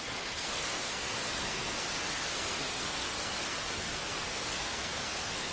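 Steady, loud hiss of an FM radio receiver tuned to the ISS 2 m downlink near 145.800 MHz with no signal coming in: open-squelch static in a gap between transmissions.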